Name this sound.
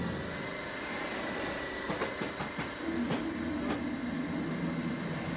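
machine noise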